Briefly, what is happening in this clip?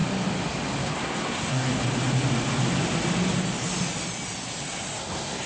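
Miniature gas turbine of an indoor RC model jet whining and hissing in flight.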